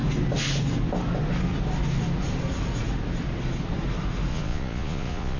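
Felt-tip marker writing on a whiteboard: soft rubbing strokes as letters are drawn, with one louder stroke about half a second in. A faint steady low hum sits underneath.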